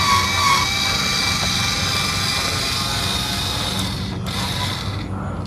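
Cordless drill/driver spinning a bit to back out a screw holding the car's grille: the motor winds up quickly and runs steadily for about four and a half seconds, stops, then gives a brief second spin.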